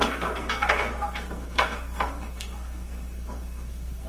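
Short wooden and metal knocks and clicks as a wooden block is handled and fitted against a Dowelmax doweling jig on the end of a board, several in quick succession over the first two seconds or so. After that only a steady low hum remains.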